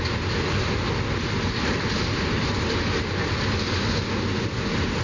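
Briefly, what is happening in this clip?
Freight train of covered grain hopper wagons rolling past: steady, loud noise of steel wheels running on the rails.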